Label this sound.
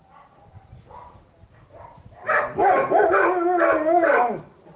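dog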